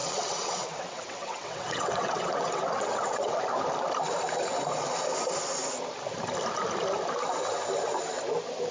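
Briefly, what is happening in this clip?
Scuba breathing through a regulator underwater.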